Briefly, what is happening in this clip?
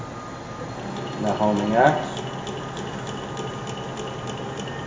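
Bridgeport EZ-Trak CNC mill homing under power, its table driven along the X axis by the axis motor.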